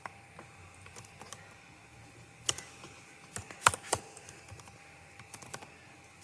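Typing on a computer keyboard: irregular, sparse keystrokes, with a few sharper clicks about two and a half to three and a half seconds in.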